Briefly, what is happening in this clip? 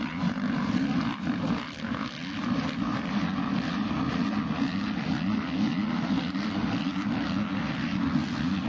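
Engines of several motocross dirt bikes racing in a pack, a continuous buzzing that rises and falls as the riders rev through the track.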